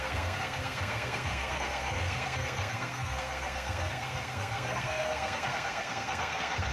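Diesel engine that drives a kora-kora pirate-ship swing ride, running continuously with a deep, uneven low throb and a knocking beat.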